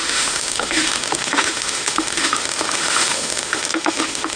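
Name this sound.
frying food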